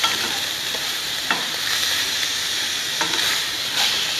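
A spatula stirs and scrapes grated coconut and jaggery in ghee around a kadhai, with a steady sizzling hiss underneath as the jaggery melts. A few separate scrapes stand out.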